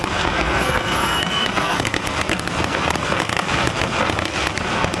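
Fireworks finale barrage: aerial shells bursting in quick succession, many sharp bangs and crackles each second with no pause between them.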